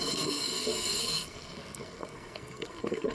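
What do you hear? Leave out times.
Scuba regulator breathing heard through an underwater camera housing.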